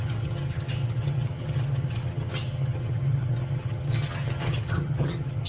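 Microwave oven running with a steady low hum while it heats food, with scattered light taps and knocks over it.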